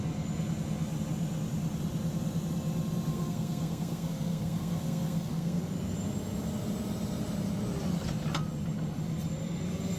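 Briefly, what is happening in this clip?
Diesel engine of an International log truck running steadily while its knuckleboom loader works, with a hydraulic whine that slowly rises and falls as the boom moves.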